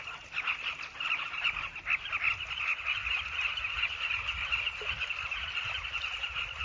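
A colony of carmine bee-eaters calling: a dense, unbroken chorus of many short, overlapping calls from many birds at once.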